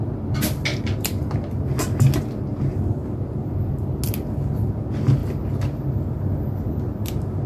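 Scattered, irregular light clicks and taps from handling and cutting chili peppers by hand, over a steady low hum.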